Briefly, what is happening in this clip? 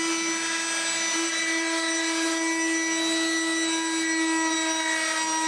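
Vax Supabroom cordless electric floor sweeper running, its battery motor and brush roll giving a steady whine while it sweeps porridge oats off a laminate floor.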